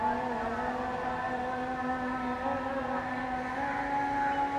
Bath Island, Karachi, Pakistan - Evening Azhan and Birds on the roof of the guest house
Evening Azhan and Birds on the roof of a guest house in Bath Island, Karachi.
Recorded using a Zoom H4N
13 October 2015